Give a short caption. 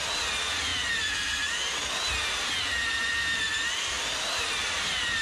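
Corded electric drill running continuously, its long bit boring into a turned wooden blank and chewing out shavings.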